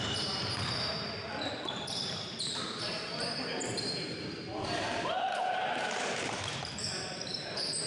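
Indoor basketball game in a gymnasium: sneakers squeak in short high chirps on the hardwood court, the ball bounces, and players call out, all echoing in the hall.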